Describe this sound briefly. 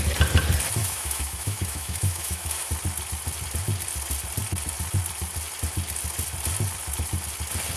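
Chicken pieces sizzling as they fry in a nonstick pan, stirred with a wooden spatula.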